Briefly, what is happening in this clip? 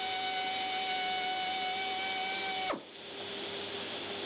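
Compressed-air step-sanding tool running with a steady high whine over the hiss of its vacuum dust extractor.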